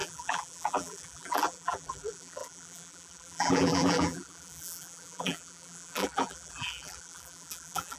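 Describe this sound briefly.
Plastic body panels of a Honda Beat scooter's front end clicking and knocking as the front cover is pressed and clipped into place by hand.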